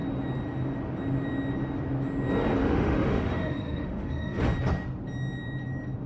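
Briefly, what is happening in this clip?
Siemens Inspiro metro train running.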